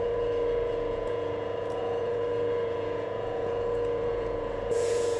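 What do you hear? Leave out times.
A steady hum made of several even tones.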